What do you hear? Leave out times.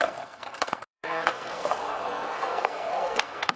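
Skateboard wheels rolling on concrete, with sharp clacks of the board on tricks and landings.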